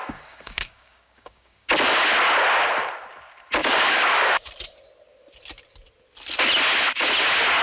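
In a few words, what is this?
gunshot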